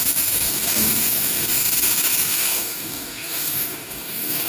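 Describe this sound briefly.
Dry rice stalks rustling and swishing as a hand sickle slices through bunches of ripe rice, in repeated cuts with a few sharp snaps.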